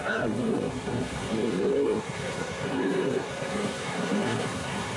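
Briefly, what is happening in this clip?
ATV engine revving in repeated short bursts, its pitch rising and falling, as the machine churns through a deep mud hole.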